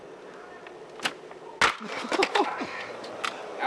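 Skateboard riding down stone steps: a sharp click about a second in, then a loud hard impact near the middle followed by a brief clatter of board and wheels.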